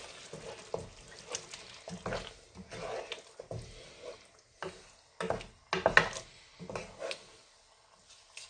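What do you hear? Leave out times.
Wooden spoon stirring thick tomato-and-chilli sauce in a frying pan, scraping and knocking against the pan with irregular taps.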